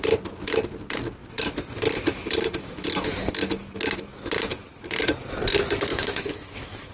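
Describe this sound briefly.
Hand ratchet clicking over and over as the Harley Dyna's rear brake caliper pad pin is wound in, in short runs of rapid clicks with brief pauses between strokes. It takes many strokes because the pin is a long one.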